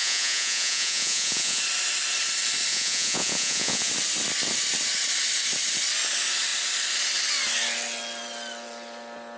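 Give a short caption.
Angle grinder with an abrasive disc grinding a steel knife blade: a loud, steady hiss over the motor's whine.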